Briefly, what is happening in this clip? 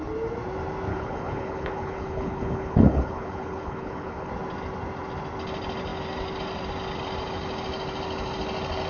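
Jet wood lathe running with a steady motor hum.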